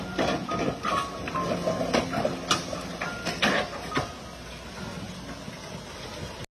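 Floodwater rushing through a log-jammed road bridge, with repeated sharp cracks and short creaks from the timber debris and the bridge railings under strain. It is loudest in the first few seconds, eases off, then cuts off suddenly near the end.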